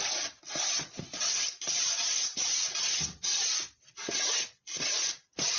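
Coarse sandpaper rubbed by hand back and forth over an extruded polystyrene foam board, roughening its surface so the glue grips. It comes as a run of rasping strokes, about one and a half a second, with brief gaps between them.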